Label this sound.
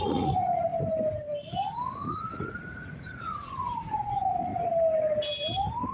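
siren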